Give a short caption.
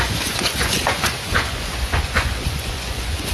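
Small open wood fire crackling.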